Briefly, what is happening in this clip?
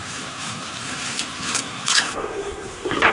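Handling sounds on a workbench: scattered sharp knocks and taps as flat wooden blanks and a pencil are picked up and set down, with some rubbing of paper.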